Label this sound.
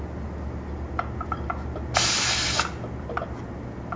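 refrigerant hiss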